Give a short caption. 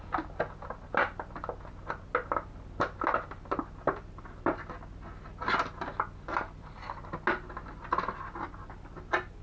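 Unboxing handling noise: a cardboard box and its inner tray rustle and scrape, with scattered clicks and taps as a Hobbywing FlyFun HV 130A speed controller and its wires are lifted out.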